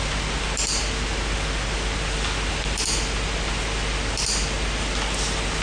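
Computer mouse button clicking three times, each click a quick pair of ticks, over a faint steady hum.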